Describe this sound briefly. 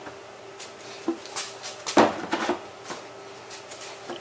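Plastic 5-gallon fuel cans being set down and slid into a wooden box: a string of irregular hollow knocks and scrapes of plastic on wood.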